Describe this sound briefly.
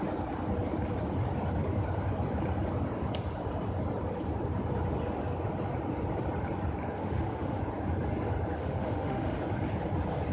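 Steady drone of a tractor-trailer's diesel engine and tyre and road noise inside the cab at highway cruising speed, with a constant low hum.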